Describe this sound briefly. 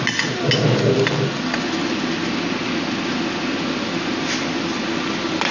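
Metal spoon clinking and scraping against a stainless steel mixing bowl as scallops are stirred in batter and seasoning: irregular sharp clinks, over a steady low hum.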